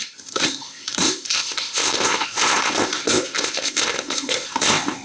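Clear plastic packaging crinkling and crackling as it is peeled back and pulled open by hand. Sharp crackles are loudest about a second in, just after three seconds and near the end.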